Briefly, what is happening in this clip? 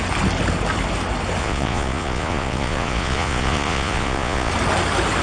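Wind buffeting the microphone over the wash of water, with a steady low rumble underneath; no ship's horn is sounding.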